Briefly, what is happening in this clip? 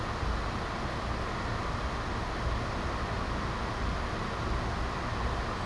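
Steady rumble and hiss heard inside an Amtrak passenger coach as the train rolls along at night.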